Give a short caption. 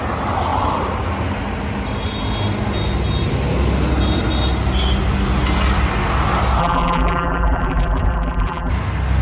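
Road traffic passing close by.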